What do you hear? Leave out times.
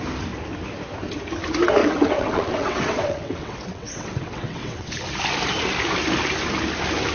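Piglets eating soaked bran mash from a trough: continuous wet slurping and chewing.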